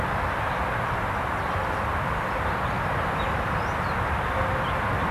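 Steady outdoor background: a low rumble with a few faint high bird chirps.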